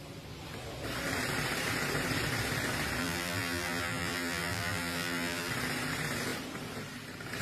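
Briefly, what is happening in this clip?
Industrial sewing machine running in stretches as it stitches the edge of a bamboo mat. It stops and starts several times, with short pauses while the mat is repositioned.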